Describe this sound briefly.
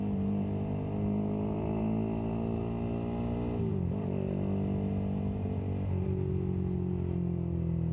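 Suzuki Satria FU single-cylinder four-stroke engine, bored up to 200cc, pulling through the gears as the bike accelerates.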